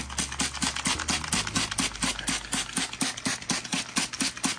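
Plastic trigger spray bottle squeezed rapidly, about six short hissing sprays a second, misting water into a glass dart frog enclosure.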